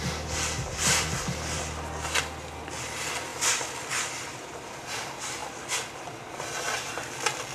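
Wooden chopsticks stirring and pressing dry wheat noodles down into a pot of boiling water: soft, irregular swishes and light knocks against the pan.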